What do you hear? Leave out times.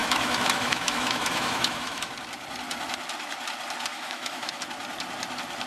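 Belt-driven lineshaft machinery running, powered by a 1930s Le Roi 3 HP power unit: flat belts turn pulleys and an antique centrifugal water pump, with a fast, steady mechanical clatter.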